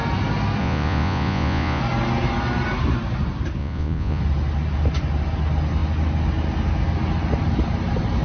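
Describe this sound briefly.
The inline-six engine of a 1940 Chevrolet 1½-ton truck, heard from inside the cab while it drives.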